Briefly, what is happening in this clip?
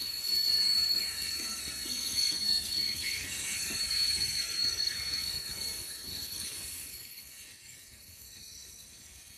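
CSX freight train's cars rolling past, wheels rumbling and clattering on the rails.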